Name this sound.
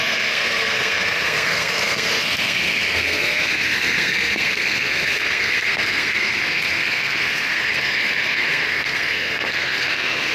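car road noise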